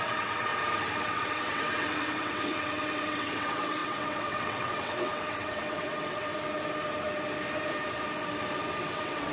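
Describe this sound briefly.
Electric-driven 4 m³ TMR feed mixer running steadily while mixing feed: a continuous motor-and-gearbox hum with a steady whine over the rumble of the mixing.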